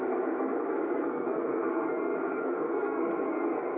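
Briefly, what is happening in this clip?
Steady static hiss from a Yaesu FT-450D transceiver's speaker, receiving on 27.555 MHz upper sideband in the 11 m band. The hiss is dull, with the top cut off by the receiver's narrow audio passband.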